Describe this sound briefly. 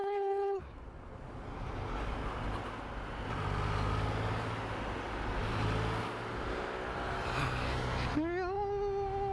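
Motorcycle riding through slow, heavy traffic, with steady engine and road noise. Three long, steady pitched tones stand out.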